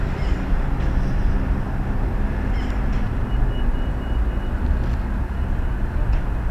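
Open-air city traffic ambience: a steady low rumble of traffic, with a few faint high chirps and a brief thin whistle about three seconds in.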